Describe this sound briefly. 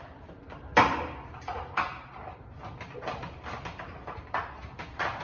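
Irregular clicks, knocks and rattles of a water heater drain pan and its drain fitting being handled as the fitting is put on.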